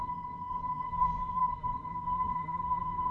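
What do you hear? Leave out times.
Steady 1 kHz test tone from the signal generator, received by the Jesan PRO8000 FM CB radio and heard from its loudspeaker with the squelch open, over a low hum.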